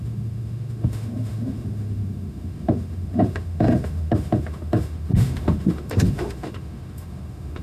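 Hand-lever bench shear cutting thin sheet metal: a run of about ten sharp snaps and clicks over three or four seconds as the blade works through the sheet, the loudest a little past the middle, over a low steady hum.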